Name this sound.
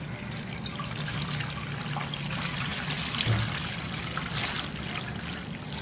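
pouring water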